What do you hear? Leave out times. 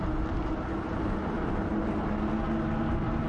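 Riding a Lectric XP e-bike.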